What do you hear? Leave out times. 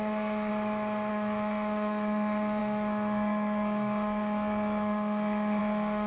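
Electric motor and propeller of a Bixler foam RC plane running at steady cruise throttle, a constant whine.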